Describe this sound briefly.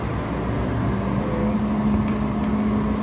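Steady drone of heavy engines and machinery.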